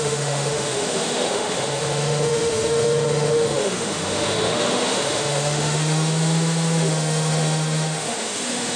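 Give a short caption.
Off-road 4x4's engine revved hard in three long pushes, with short drops between, as the vehicle struggles stuck in deep snow with its wheels spinning.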